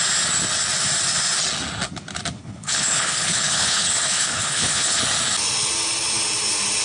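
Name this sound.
angle grinder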